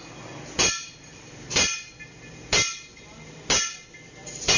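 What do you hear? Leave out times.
Sledgehammer striking a steel truck leaf-spring leaf on an anvil.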